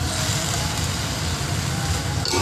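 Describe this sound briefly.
Spatula scraping and knocking against a wok as a napa cabbage stir-fry is tossed, with a steady sizzle of frying underneath. The sharp scrapes come at irregular moments, about nine of them.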